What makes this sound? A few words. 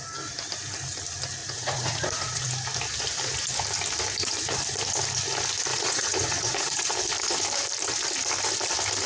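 frying dough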